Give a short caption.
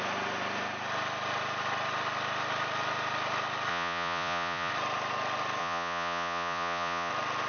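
Honda GX390 single-cylinder generator engine running steadily at its governed speed with no load, turning just over 3000 rpm instead of the 3600 rpm it should: the engine speed is set too low.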